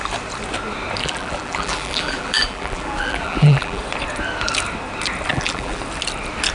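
A person chewing a mouthful of rice and curry eaten by hand, with small wet mouth clicks and smacks and a brief closed-mouth hum partway through.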